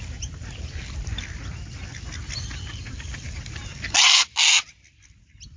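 A goose gives two loud, harsh honks in quick succession about four seconds in, over a steady low rumble and faint bird calls. The background cuts out abruptly after the honks.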